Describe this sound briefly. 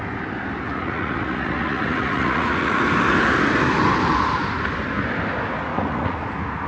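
Road traffic passing, with no clear tone of its own.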